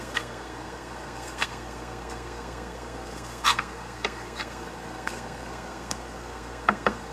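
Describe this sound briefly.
Sharp, scattered clicks and taps of a butcher's knife striking bone and the cutting board as meat is cut from between beef rib bones, about ten strikes.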